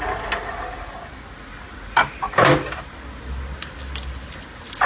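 Metal lathe accessories handled and set down on a table: two knocks about two seconds in, the second louder, and a light tap near the end.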